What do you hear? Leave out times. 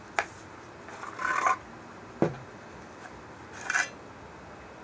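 Remington Model 11 semi-automatic shotgun being taken down: the steel barrel slides forward off the magazine tube with brief scraping, and the parts are handled and set down, giving scattered light metal and wood clicks and knocks.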